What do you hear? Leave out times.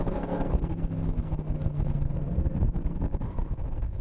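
LS7 7.0-litre V8 engine under hard driving, heard from onboard the car. It holds a fairly steady note.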